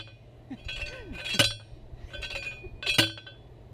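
Hand post driver slammed down onto a fence post three times, about a second and a half apart, each blow a sharp metallic clank that rings briefly.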